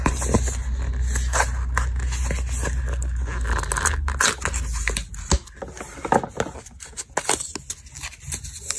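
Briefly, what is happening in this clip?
Cardboard box and paper packaging being handled and pulled open: irregular crinkling, rustling and tearing with scattered clicks and taps throughout.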